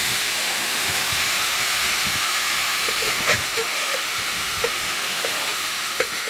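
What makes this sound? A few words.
frying food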